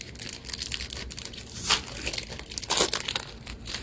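Crinkling and crackling of a foil Magic: The Gathering booster-pack wrapper being handled and opened, a dense run of crackles with two sharper, louder ones about two and three seconds in.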